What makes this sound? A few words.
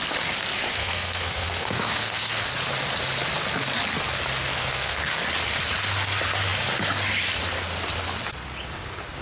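frying oil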